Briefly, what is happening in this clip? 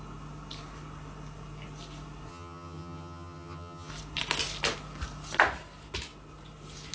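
Cat playing with a cotton swab on a wooden floor.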